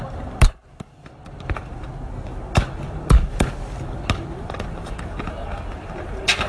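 A football being kicked repeatedly: sharp thuds of foot on ball, two near the start and three in quick succession about two and a half seconds in.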